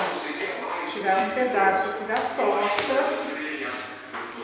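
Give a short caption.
A woman talking.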